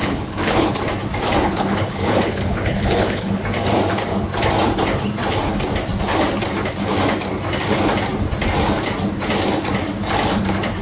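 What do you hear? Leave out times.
Automatic spring coiling machine running steadily, with a hum under a regular, rapid mechanical clicking as it feeds wire and coils and cuts small steel springs.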